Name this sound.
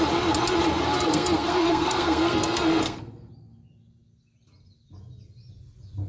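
starter motor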